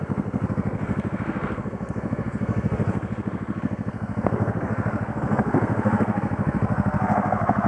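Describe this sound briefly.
Motorcycle engine running at low speed, its firing pulses steady and even.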